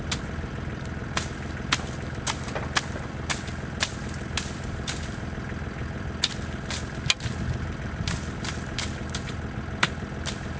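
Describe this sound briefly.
Siromer (Jinma) compact diesel tractor idling steadily.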